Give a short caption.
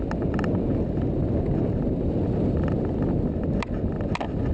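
ATV riding a snowy track: a steady engine-and-ride drone mixed with wind buffeting the mounted camera's microphone, with scattered knocks and clicks.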